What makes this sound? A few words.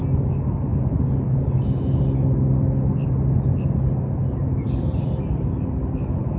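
rumble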